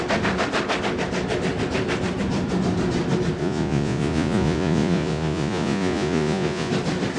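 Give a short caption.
Steam locomotive working hard at speed, heard from an open carriage window in a tunnel: rapid, steady exhaust beats over the clatter of wheels on rail, echoing off the tunnel walls.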